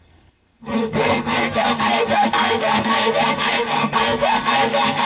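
Hand hacksaw with a Lenox blade cutting a small iron trigger-guard part clamped in a vise. It starts about a second in with steady back-and-forth strokes, about two a second, each carrying a short rising ring.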